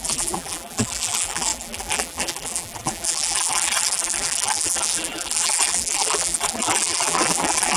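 Crinkling of a foil trading-card booster pack wrapper as it is handled and opened. Sparse crackles at first, then dense, louder crinkling from about two and a half seconds in.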